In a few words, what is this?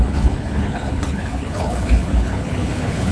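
vehicle engine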